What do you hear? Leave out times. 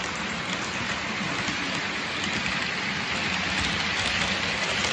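OO gauge model trains rolling past on the layout's track.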